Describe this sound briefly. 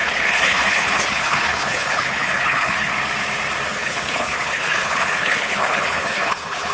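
1992 Ford F450's 7.3-litre V8 diesel engine running steadily as the cab-and-chassis truck drives.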